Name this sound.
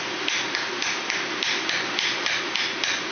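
hammer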